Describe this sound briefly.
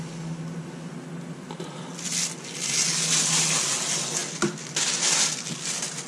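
Thin plastic backing sheet being peeled off a thawed sheet of puff pastry and crumpled in the hand.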